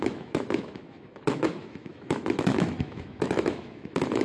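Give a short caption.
Aerial fireworks display: shells bursting one after another in a steady barrage of sharp bangs, with dense crackling between them.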